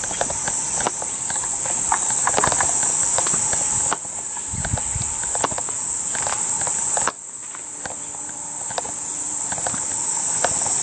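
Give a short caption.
A continuous high-pitched shrilling chorus of summer cicadas, its loudness jumping up and down abruptly several times, with a few scattered sharp clicks.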